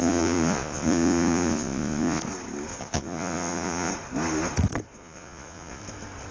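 Enduro motorcycle engine revving in repeated rising and falling surges, with the throttle opened and closed as it is ridden. It drops to a lower, quieter run about five seconds in and cuts off abruptly near the end.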